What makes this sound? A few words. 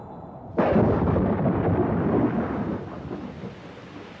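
thunder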